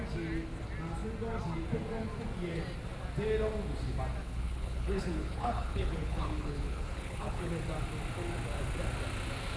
Taipei, Taiwan - protest
Walking through the site in protest, People and students occupied the Legislature